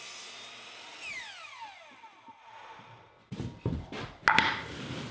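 Bosch miter saw running as it crosscuts a Douglas fir 2x4 leg to length, then the blade winding down with a falling whine. From about three seconds in, wooden leg blanks knock and clatter as they are set down on a workbench; these knocks are the loudest sounds.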